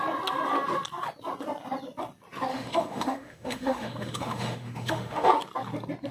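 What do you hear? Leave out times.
Close-up chewing of a sesame-topped kue ketawa cookie, with many small irregular crunches and mouth noises.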